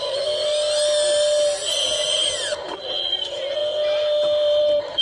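Small electric motors and gearboxes of a radio-controlled model excavator whining as the boom, arm and bucket move to dig, with a louder grinding whine over the first three seconds that changes pitch. A short, loud, high tone sounds near the end.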